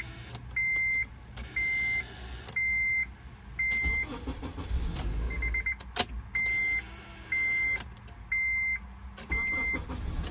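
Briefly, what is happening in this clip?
Honda's ignition key turned again and again, giving stretches of electrical buzzing from a failing ignition starter switch that isn't making clean contact, with a few sharp clicks.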